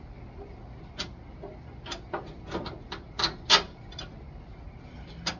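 Irregular clinks and knocks of metal parts and hand tools being handled, about ten sharp strikes at uneven intervals, the loudest about three and a half seconds in.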